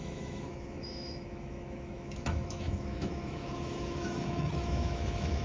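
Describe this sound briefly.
Roland flatbed printer running: a steady fan hum.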